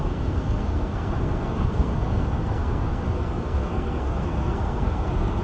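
Steady low outdoor rumble and hiss, wind and background noise on the microphone, with no distinct event.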